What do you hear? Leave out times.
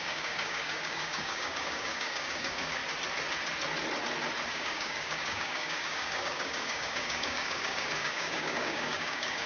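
Marx 490 toy steam locomotive fitted with a chugger running laps of an O27 tinplate three-rail loop, pulling small freight cars. Its electric motor whirs steadily and its wheels clatter on the track, with a soft repeating chuff from the chugger.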